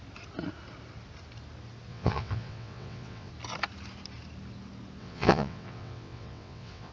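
A few short, sharp knocks and scrapes, the loudest about five and a half seconds in, over a faint low steady hum that starts about one and a half seconds in.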